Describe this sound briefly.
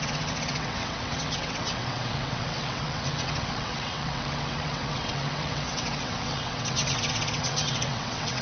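Ruby-throated hummingbirds at a feeder.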